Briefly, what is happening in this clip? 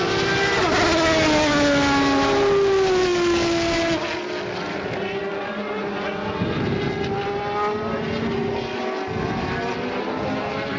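Open-wheel single-seater racing car engines running at high revs as the cars go past on track, pitch climbing and dropping over and over.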